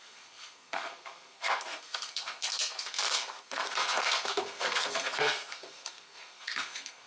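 Cardboard shipping box being torn open and unpacked by hand, giving a run of irregular scratchy rustling and tearing noises as the flaps are pulled apart and the contents handled.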